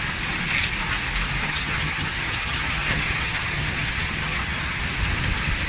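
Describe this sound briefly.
Heavy thunderstorm rain falling steadily, with frequent sharp clicks of drops striking nearby surfaces.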